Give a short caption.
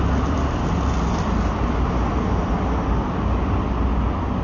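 Road traffic: engines running and vehicles passing.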